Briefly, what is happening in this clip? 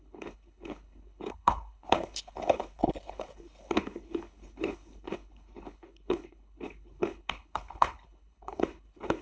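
Dry chalk chunks being bitten and chewed.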